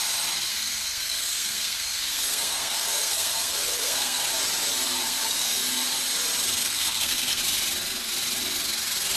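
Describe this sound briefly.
Power drill spinning a wire wheel brush against the rusty steel of a lawnmower deck, scouring off rust and flaking paint.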